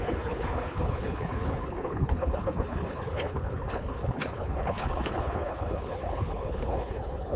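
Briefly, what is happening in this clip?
Heavy diesel earthmoving machinery running.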